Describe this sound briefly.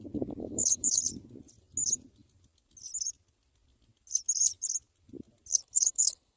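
African pipit nestlings begging at the nest: runs of short, high chirps repeated in quick clusters of two to five, broken by brief pauses.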